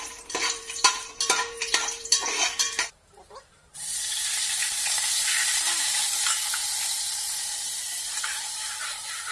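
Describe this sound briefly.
A steel slotted spoon knocks and scrapes repeatedly against an aluminium pot as whole spices fry in ghee, and the pot rings with each stroke.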